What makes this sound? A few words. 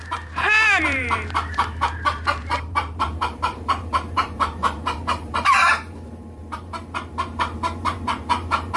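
chicken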